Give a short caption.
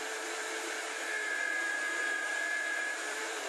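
Electric drill in a wooden drill stand running and boring into a small wooden block, its motor whine bending up and down in pitch as the bit loads and unloads in the wood.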